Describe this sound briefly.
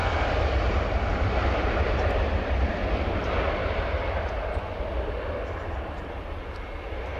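Airbus A320's twin jet engines at takeoff thrust during the takeoff roll. A high whine slides down in pitch as the airliner passes, a deep rumble builds behind it, and the whole sound fades steadily as it heads away and lifts off.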